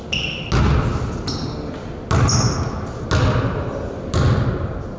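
A basketball bounced on a gym floor four times, about a second apart. Sneakers squeak briefly on the court three times in between.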